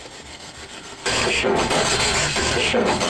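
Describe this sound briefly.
Spirit box radio sweeping through stations.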